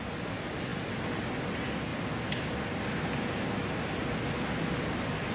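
Steady, fairly loud hiss with no speech, with one faint click about two seconds in.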